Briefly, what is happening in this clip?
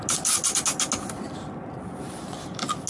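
Workshop handling noises: short bursts of a cordless drill driving screws into wood, among knocks and scrapes of tools on a wooden box.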